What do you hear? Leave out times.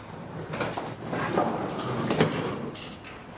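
Keys and a door lock clicking and rattling as a door is unlocked and pushed open.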